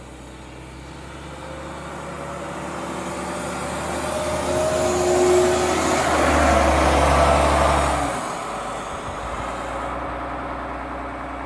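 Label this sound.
bus engine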